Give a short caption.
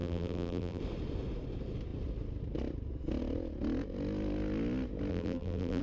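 Dirt bike engine revving up and falling back again and again as it accelerates and slows along a motocross track, with scattered sharp knocks over the engine sound.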